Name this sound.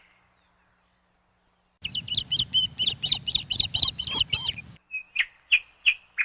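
bird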